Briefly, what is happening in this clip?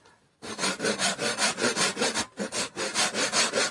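Hand saw cutting into a wooden board in fast, steady back-and-forth strokes: a test cut with the freshly sharpened saw.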